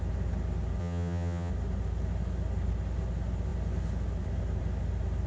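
Steady low hum under a constant even hiss: background room noise, with no distinct sound events.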